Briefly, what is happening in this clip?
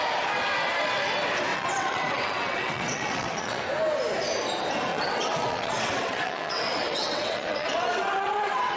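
Spectators' voices filling a school gym during a basketball game, many people talking and calling out at once at a steady level, with a basketball bouncing on the hardwood court.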